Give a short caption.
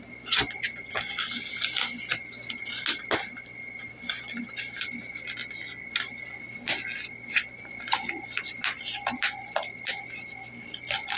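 Junk journal pages being handled: scattered sharp clicks and taps with short crinkly rustles as stiff paper and a glossy collaged page are flipped and folded over. A faint, steady high-pitched tone runs underneath.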